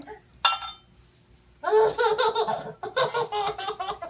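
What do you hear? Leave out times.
Young child laughing in short high-pitched bursts.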